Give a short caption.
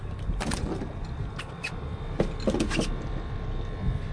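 A scattering of short sharp knocks and clicks as fishing rods, line and a freshly landed bonito are handled against a boat's fiberglass deck and gunwale, over a steady low rumble.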